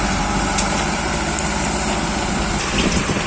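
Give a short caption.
Backhoe loader's diesel engine running steadily at close range while loading gravel into a tipper truck, with a few short knocks.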